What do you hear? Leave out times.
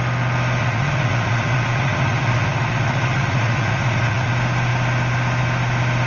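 Caterpillar 3208 V8 diesel of a 1987 Ford F800 digger derrick truck running steadily at idle, driving the boom hydraulics as the boom is lowered and raised.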